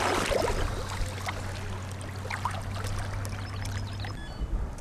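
Water splashing and pouring, loudest in the first second, then a quieter trickle.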